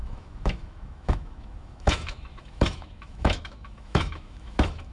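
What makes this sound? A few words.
suspension arm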